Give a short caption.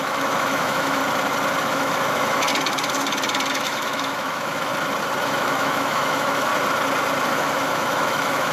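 Petrol-engined garden branch chipper with a 7 hp engine running steadily while branches are fed in and chopped into chips, with sharp cracks of wood being cut.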